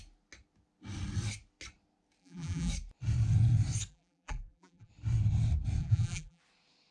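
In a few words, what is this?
chisel sharpening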